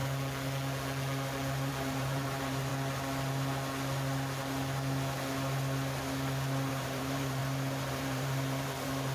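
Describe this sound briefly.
OV-10D+ Bronco's Garrett T76 turboprop running on the ground during an engine trim run.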